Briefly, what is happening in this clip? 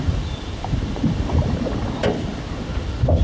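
A few short knocks over an uneven low rumble.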